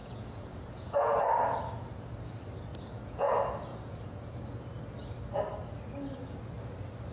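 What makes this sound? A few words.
dog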